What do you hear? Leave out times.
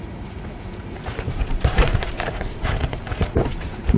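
Plastic mailing satchel and snack packaging being handled, crinkling and tearing in irregular bursts.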